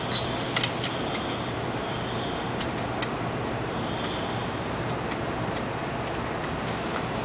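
Scattered light metallic clicks at irregular intervals as nuts are handled and threaded by hand onto the exhaust bracket studs, over a low steady hum.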